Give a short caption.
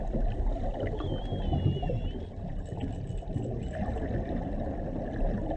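Scuba divers' exhaled air bubbling from their regulators, picked up underwater through a camera's waterproof housing as a steady, muffled, low rush of water noise.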